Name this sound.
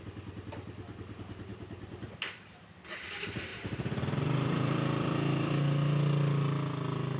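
engine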